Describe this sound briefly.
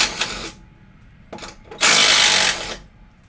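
Sped-up sound of 14 mm nuts being wrenched off a vehicle's front crash bar: scattered sharp metal clicks and clinks.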